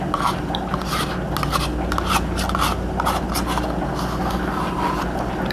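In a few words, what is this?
spoon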